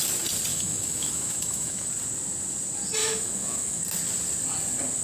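Steady high-pitched chorus of insects, with a single sharp click about three and a half seconds in.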